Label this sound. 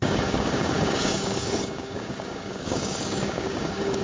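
power saw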